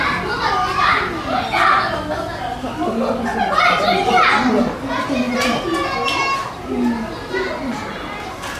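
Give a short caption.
Many children's voices talking and calling out over one another, a busy crowd of young onlookers.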